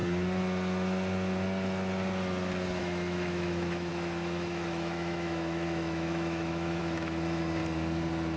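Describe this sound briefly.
Snowmobile engine running as the machine travels along a packed snow trail.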